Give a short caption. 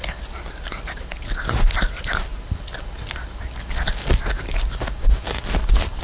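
Small dog chewing and biting a pig ear chew, recorded with the microphone held right at its mouth.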